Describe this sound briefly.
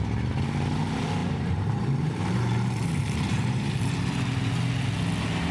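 Demolition derby pickup truck engines revving hard, their pitch climbing and falling again and again as the trucks back up and ram one another.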